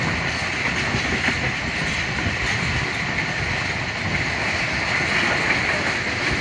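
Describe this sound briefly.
Passenger train running at speed, heard from a coach window: a steady rumble of the coach's wheels on the rails.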